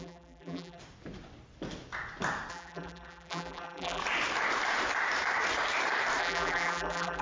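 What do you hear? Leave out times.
Scattered knocks and thumps on a wooden stage floor.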